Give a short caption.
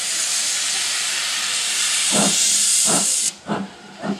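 Ivatt Class 2MT steam locomotive 46447 blowing steam from its open cylinder drain cocks.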